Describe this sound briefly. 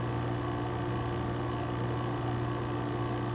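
HVAC vacuum pump running steadily with an even low hum.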